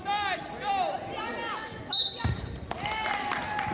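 Wrestling shoes squeaking on a gym wrestling mat: a run of short, sharp squeaks, then a brief high tone and a heavy thud about two seconds in as the wrestlers scramble.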